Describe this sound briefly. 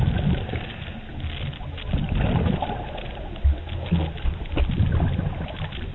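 Muffled underwater sound of a scuba diver breathing through the regulator.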